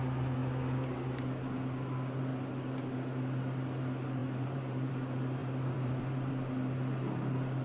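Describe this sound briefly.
Thyssenkrupp elevator heard from inside the cab as it travels down one floor.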